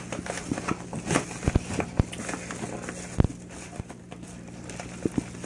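Yellow paper bubble mailer being torn open and handled: crinkling, crackling paper with a few sharp clicks as the envelope is pulled apart and a hand reaches inside.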